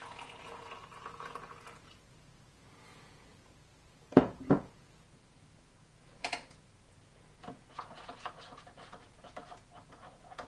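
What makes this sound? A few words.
pouring water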